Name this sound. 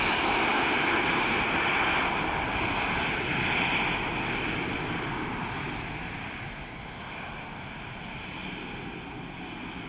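jet engine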